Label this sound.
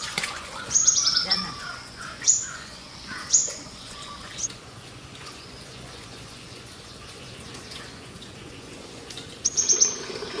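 birds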